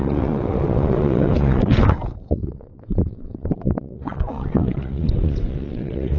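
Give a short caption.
Breaking surf and whitewater rushing and splashing around a kayak as it is paddled through the waves, with wind buffeting the camera microphone. The sound turns suddenly muffled a few times.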